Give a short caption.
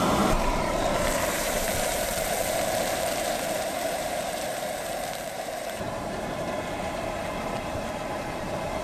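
Portable gas camp stove burners running with a steady roar, with meat sizzling in a frying pan.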